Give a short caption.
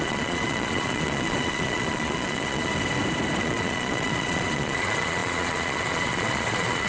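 MH-60S Sea Hawk helicopter running loudly.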